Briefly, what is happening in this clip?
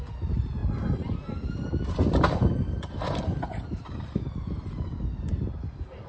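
A metal scaffold tube on a magnet being hauled out of the canal and over the concrete edge.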